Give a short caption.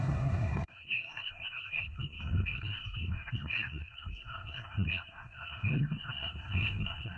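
A dense chorus of frogs: many short, high, rising calls overlapping without a break.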